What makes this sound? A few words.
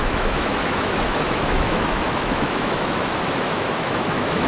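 river rapids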